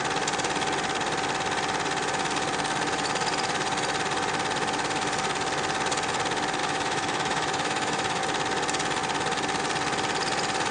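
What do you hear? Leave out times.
Steady mechanical whirring of an old film projector, an even running hum with a constant tone that does not change.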